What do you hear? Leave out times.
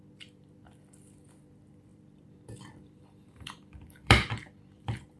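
Close-up chewing of crisp lettuce salad, with scattered sharp clinks and taps of a metal fork against the plate.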